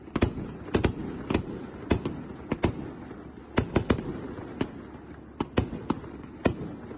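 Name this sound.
firework cake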